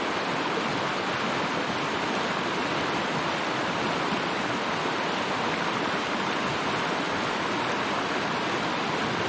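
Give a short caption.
Shallow, fast mountain creek rushing over rocks and small rapids: a steady, even rush of water.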